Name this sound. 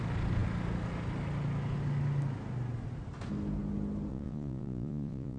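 scooter engine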